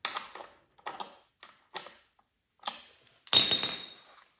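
Hand tool tightening a timing belt guide bolt on a Subaru EJ257 engine: a few scattered short clicks, then a sharper metallic clink with a ringing tone about three and a half seconds in.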